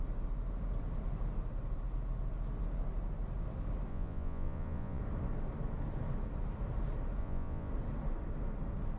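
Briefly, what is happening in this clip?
Steady low rumble of a moving car: road, engine and wind noise.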